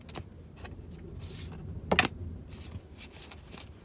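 Matte-finish tarot cards being shuffled by hand: soft, scattered rustles and light clicks, with one sharper snap of the cards about two seconds in.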